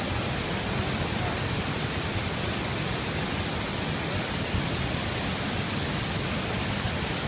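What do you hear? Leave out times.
Steady, unbroken rush of water from a waterfall's cascades.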